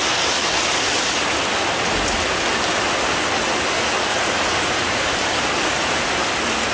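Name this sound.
rain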